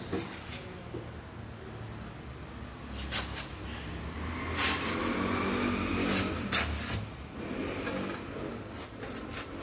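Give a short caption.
Scattered knocks, taps and clinks of hands working on a metal door rail and glass-door fittings.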